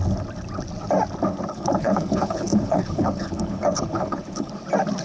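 Irregular splashes and knocks of water against a fishing kayak's hull as a hooked tarpon is held thrashing at its side, with some wind on the microphone.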